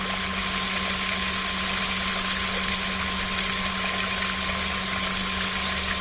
at the pond in a small village of Zlotniki. An artificial pond with a fountain in the center. sound of the splashing water and operating pump. plane flies by. (roland r-07)